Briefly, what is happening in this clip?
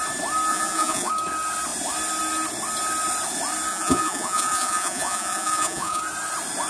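UV LED flatbed printer printing onto a glass wine bottle on its rotary attachment.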